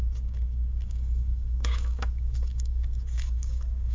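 A steady low hum runs under scattered light clicks and knocks. These come from a Phillips screwdriver backing out the battery screws in an open laptop chassis, and from the battery being handled and lifted out of its bay toward the end.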